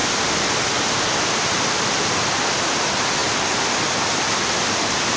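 Rain falling in a steady downpour, an even hiss that holds at one level throughout.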